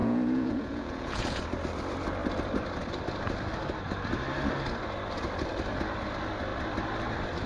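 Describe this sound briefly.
Enduro dirt bike engine revving up and down as the throttle is opened and shut over and over while riding a rough off-road trail.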